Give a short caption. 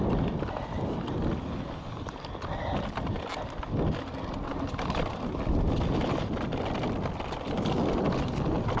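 Electric mountain bike riding a rough dirt trail: knobbly tyres rolling over the ground, with the bike rattling and knocking over bumps.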